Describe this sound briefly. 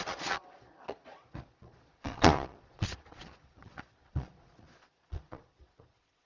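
Irregular knocks, bumps and rustles of a handheld camera being carried.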